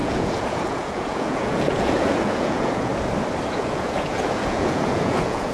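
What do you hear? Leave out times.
Sea waves washing against a rocky shore, with wind buffeting the microphone.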